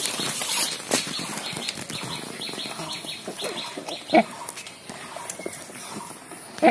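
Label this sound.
pig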